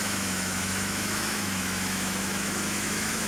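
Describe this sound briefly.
Off-road 4x4's engine running under load as it crawls through a deep rut.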